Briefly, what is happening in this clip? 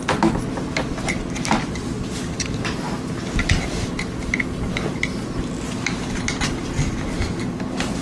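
Scattered small clicks and knocks of hands handling a Makeblock mBot robot kit, its metal chassis and battery holder, while plugging sensor cable connectors into the control board's ports.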